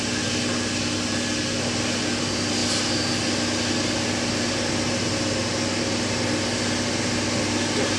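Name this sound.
machine hum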